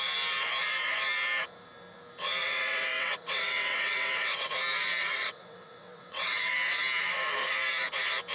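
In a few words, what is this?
bench grinder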